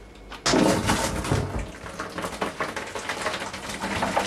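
Hot water from an electric kettle pouring into a brewing bucket to dilute sterilising fluid. The pour starts suddenly about half a second in and runs on steadily.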